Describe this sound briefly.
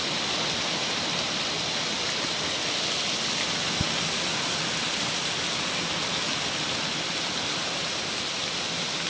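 Heavy rain mixed with small hail pellets pelting down in a steady, dense hiss.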